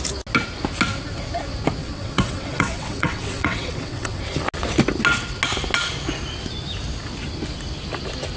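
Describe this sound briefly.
Sharp, irregular chopping knocks on wooden and bamboo stakes, as a spit frame is cut and set up over a campfire.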